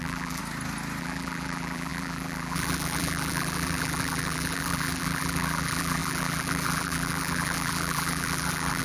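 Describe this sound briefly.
Ruris DAC 7000 ACC2 motor hoe's engine running steadily under load as its tines till dry garden soil.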